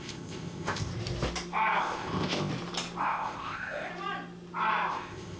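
A voice answering in short, quieter phrases, with a few knocks and handling noises about half a second in, over a steady low hum.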